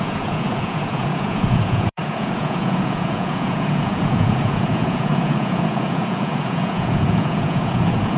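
Steady low background rumble with a hiss above it, broken by a brief drop-out about two seconds in.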